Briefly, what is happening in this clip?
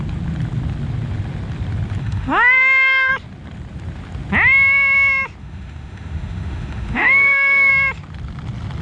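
Grey tabby-and-white cat meowing over and over.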